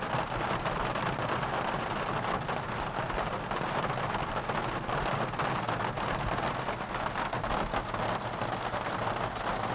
Soundscapes > Nature
Light Autumn Rain on the Metal Roof of the Car #002
The sound of November rain on the metal roof of the car
autumn, car, field-recording, metal, rain, raining, water, weather